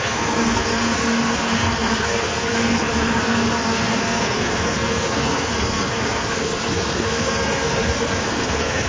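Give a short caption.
Three-roll soap refining mill running: a continuous, even mechanical drone with a steady low hum from its motor and roller drive.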